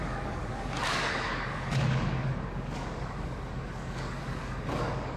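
Ice hockey play on a rink: a few scrapes and knocks, the loudest a sharp thud, as of the puck or a player hitting the boards, a little over one and a half seconds in.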